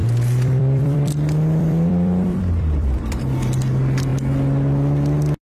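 Car engine running hard, its pitch climbing over about two seconds, dropping, then holding steady; loud and distorted, with a few clicks, and it cuts off abruptly near the end.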